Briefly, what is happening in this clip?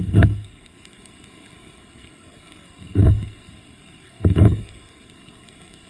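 Six short, dull low thumps picked up underwater, coming irregularly with gaps of silence between them.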